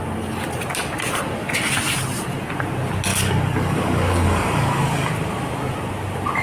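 Sheets of heat-transfer vinyl crinkling and rustling as they are handled, with a few sharp crackles, the loudest about three seconds in. A low rumble swells in the background around the middle.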